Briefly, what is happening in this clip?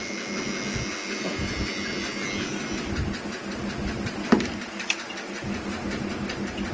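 Electric hair trimmer buzzing steadily as it cuts along the side of a man's head.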